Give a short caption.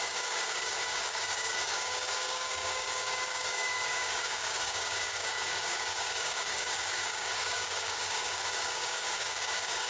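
Electric motor spinning a small abrasive wheel held against a rust-pitted steel mortar part: a steady whine with the hiss of the wheel grinding the metal.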